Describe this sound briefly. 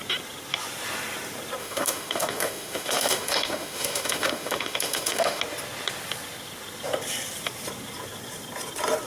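Small clicks and rattles of an Underwood 300R adding machine's ink-ribbon spool and print mechanism being handled, coming in irregular clusters.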